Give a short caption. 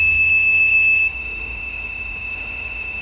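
Mini buzzer of a breadboard MQ2 smoke-detector circuit sounding one steady high-pitched tone, set off by the sensor detecting smoke.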